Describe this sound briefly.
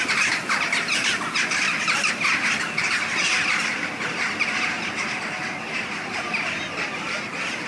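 A large flock of corvids calling in flight: many overlapping caws and squawks that go on without a break.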